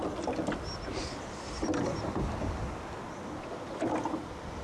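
Choppy water slapping against the hull of a small aluminium boat: a few irregular knocks over a steady noisy rush.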